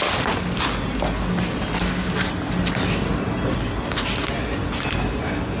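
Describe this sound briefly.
Rustling and crinkling from hands handling a leather handbag and its packaging.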